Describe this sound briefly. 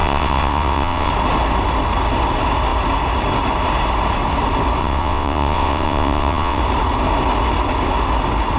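A motorcycle on the move: steady, loud rush of wind on the microphone over the engine and road noise, with no change in pace.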